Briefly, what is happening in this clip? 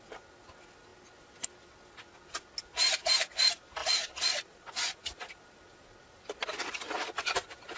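Tools and parts being handled on a workbench: scattered light clicks.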